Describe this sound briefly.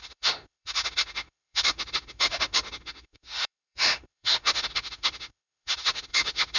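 Hare grazing close up: quick runs of crisp crunching and tearing as it crops grass, broken by short silent pauses.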